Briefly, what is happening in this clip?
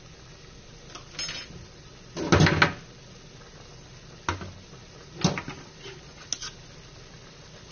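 Chicken and vegetables in tomato sauce sizzling in a frying pan, with a few scattered knocks and clinks of dishes.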